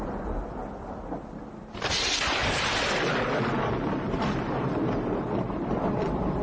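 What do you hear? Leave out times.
Thunder rumbling.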